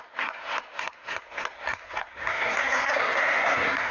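Spectators clapping in a quick steady rhythm, about four or five claps a second, which gives way about halfway through to general applause and crowd noise.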